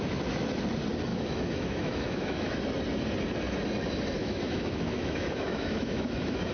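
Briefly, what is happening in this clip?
Freight cars of a CSX freight train rolling past close by: a steady rumble of steel wheels on rail with clicks and clatter from the wheels over the track.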